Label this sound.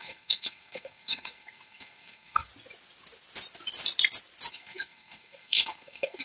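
rain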